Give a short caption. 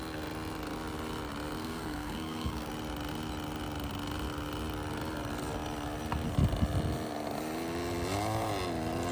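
Small two-stroke O.S. 15 LA glow engine of an RC plane running at low throttle while the plane taxis.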